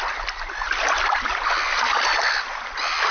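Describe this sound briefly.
Irregular water splashing and lapping, with a few short bird calls.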